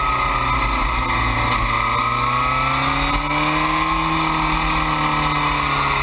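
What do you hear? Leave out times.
Suzuki GSX-R 600 inline-four racing motorcycle engine running under the rider, its pitch rising and falling repeatedly with the throttle, with several quick dips as it is shifted or rolled off.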